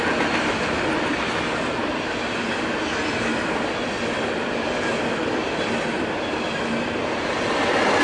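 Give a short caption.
Freight cars of a long mixed freight train (tank cars, boxcars and covered hoppers) rolling past close by at about 46 mph.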